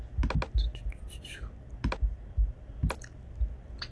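Computer mouse and keyboard clicks: a quick run of clicks about half a second in, then single clicks near two and three seconds, with faint softer sounds between them.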